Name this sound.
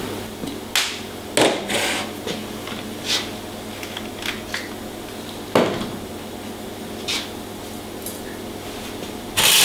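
dishes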